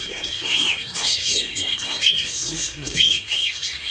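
Caged pet birds in a market calling, with one short rising-and-falling chirp repeated many times, about once or twice a second.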